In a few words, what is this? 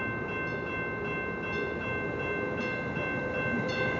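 passenger train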